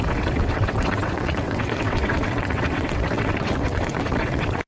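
A pot of sundubu-jjigae (spicy soft tofu stew) bubbling at a steady boil, a busy bubbling and popping of the broth. Near the end it cuts off suddenly and a single bright chime rings out briefly.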